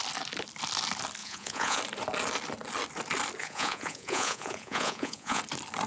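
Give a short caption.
Close-up crunching bites and chewing of crispy fried chicken coated in cheese-style seasoning powder, a dense run of crisp crackles that comes and goes with each bite.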